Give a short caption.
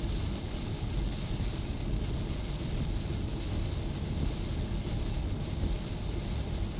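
Steady road noise of a car driving through heavy rain, heard from inside the cabin: a low rumble of tyres and engine with a constant hiss of rain and spray.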